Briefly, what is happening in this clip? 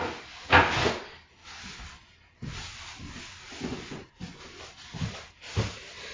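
Kitchen clean-up noises: a few small knocks.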